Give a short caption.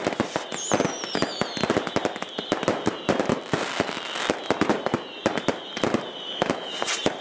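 Fireworks going off in a dense barrage of rapid bangs and crackling.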